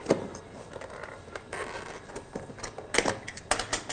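A small cardboard product box being opened with a utility knife: faint scraping and rubbing of card, with scattered small clicks and taps.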